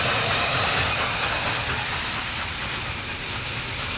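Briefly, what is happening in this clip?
Norfolk & Western Class Y6 compound articulated steam locomotive, a 2-8-8-2, sounding its chime whistle for a crossing.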